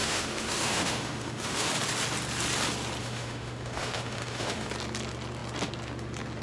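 Plastic packaging crinkling and rustling as it is handled: a clear plastic shirt sleeve and a grey plastic mailer bag. The crinkling is loudest in the first three seconds, then fades to lighter, scattered rustling.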